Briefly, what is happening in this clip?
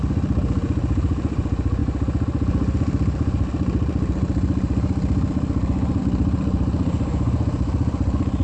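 Engine of a Max IV amphibious six-wheel ATV running steadily under load as it drives through marsh water.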